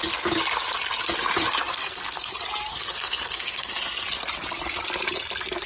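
Water from a hand pump's spout pouring steadily and splashing into a steel bowl of raw chicken pieces as they are washed.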